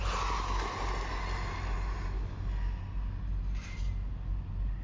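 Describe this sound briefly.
Team Corally Syncro4 RC buggy's electric motor and drivetrain on a 17-tooth pinion whining at high speed as it makes three fast passes.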